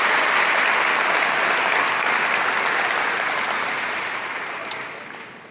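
Large audience applauding, the clapping steady at first and then dying away over the last two seconds.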